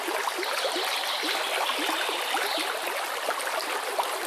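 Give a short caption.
Aquarium air stone bubbling steadily, bubbles rising and breaking at the water surface in a dense, continuous trickling splash.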